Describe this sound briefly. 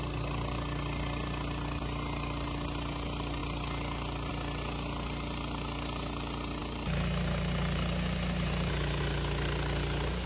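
Wood-Mizer LT15 Start portable bandsaw sawmill running with its blade cutting through a Douglas fir cant: a steady engine drone whose pitch and loudness change abruptly several times.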